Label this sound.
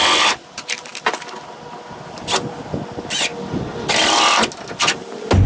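drill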